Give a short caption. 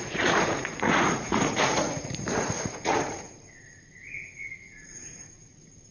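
Footsteps on a stony floor.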